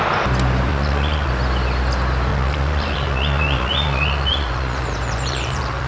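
Birds chirping over a steady low hum and the rush of stream water: a run of about five short chirps midway, then a quick series of high thin notes.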